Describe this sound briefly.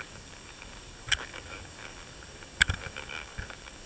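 A loud rushing noise cuts off abruptly a moment in. A low, steady hiss follows, with faint, irregular clicks and crackles scattered through it, as picked up underwater by a Waterwolf camera.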